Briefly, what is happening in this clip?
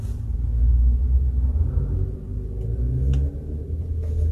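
Hands pressing and rubbing a heat-softened leather sole onto the glued sole of a shoe.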